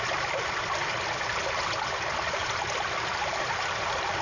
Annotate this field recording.
Recorded with a Marantz PMD661 and a pair of DPA4060s.